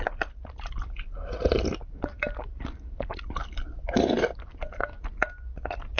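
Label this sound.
chewing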